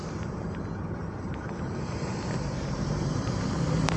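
Road and engine noise heard inside a car cabin as it drives slowly down a street. It grows louder towards the end, with a steady low hum coming in as a large truck passes close alongside.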